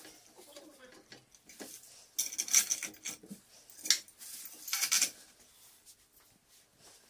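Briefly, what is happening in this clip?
Metal clinking and knocking as a conductor marking light is handled and clamped onto a stranded aluminium conductor: its steel chain and aluminium clamp parts rattle against each other.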